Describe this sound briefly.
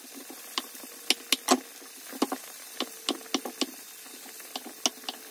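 Chef's knife cutting soft panela cheese into cubes on a wooden cutting board.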